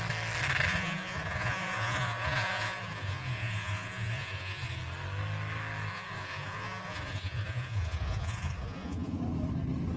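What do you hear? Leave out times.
Engine of a lifted 1940s Chevrolet pickup mega truck running and revving as it drives through mud, its pitch rising and falling with the throttle.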